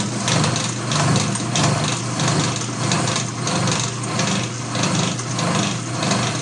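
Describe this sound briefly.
Atlas horizontal milling machine cutting a slot in a stainless steel piston valve as the knee is fed up by hand.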